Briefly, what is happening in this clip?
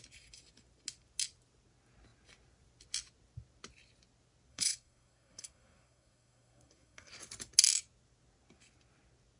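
Small metal lock parts from a disassembled Mottura Viper cylinder clicking and clinking as they are handled and set into a plastic pin tray. The clicks are short, sharp and irregular, a dozen or so.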